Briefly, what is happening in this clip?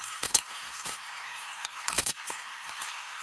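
Vinyl wrap film being handled, pressed down and trimmed by hand on a pickup truck's body: irregular sharp clicks and crackles, several in a row at times, over a thin steady hiss.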